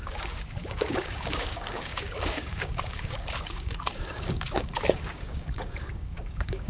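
Irregular splashes and knocks as a hooked bonnethead shark thrashes in shallow water beside a canoe, over a low rumble of wind on the microphone.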